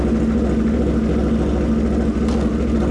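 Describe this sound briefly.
Indian FTR 1200's V-twin engine idling steadily just after starting, its note shifting slightly a couple of times.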